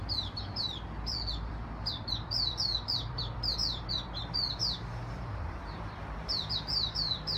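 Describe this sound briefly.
Caged songbird singing.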